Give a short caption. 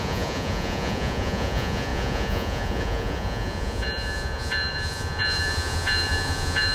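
Freight train rolling by on jointed track, a steady loud rumble of locomotives and cars.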